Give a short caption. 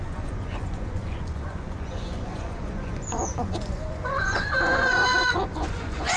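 Chickens foraging and calling.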